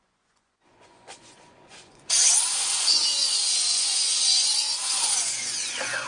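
Small angle grinder with a cut-off disc cutting through a threaded steel rod held in a vise. It starts a little over two seconds in with a harsh hiss and a wavering whine, then the whine falls as the grinder winds down, stopping shortly before the end.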